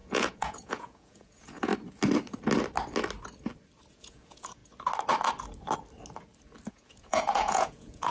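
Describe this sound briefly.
A block of chalk being bitten and chewed: sharp, crunchy snaps that come in quick clusters, with a couple of brief pauses between bites.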